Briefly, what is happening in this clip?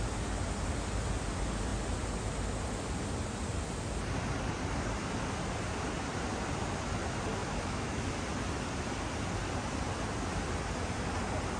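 Ornamental fountain jets shooting up and splashing back into their basin: a steady rushing, hissing water sound.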